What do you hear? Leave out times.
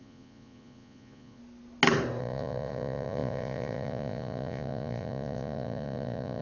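A steady electric motor hum.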